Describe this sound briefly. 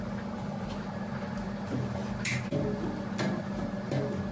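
A steady low hum under scattered knocks and clicks of hands and a cloth working on shower fittings and a glass shower screen.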